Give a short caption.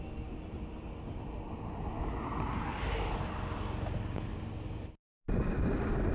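Construction-site machinery noise.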